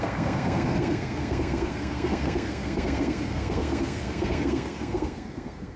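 A Northern Ireland Railways CAF diesel multiple unit passing through the station at speed without stopping. It makes a low running rumble with a rhythmic wheel clatter, about three beats a second, that dies away after about five seconds.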